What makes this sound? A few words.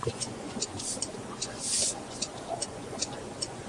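turn signal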